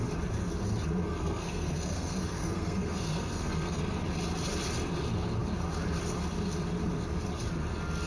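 Steady low engine rumble heard from inside a vehicle's cab, with a faint short high tone near the end.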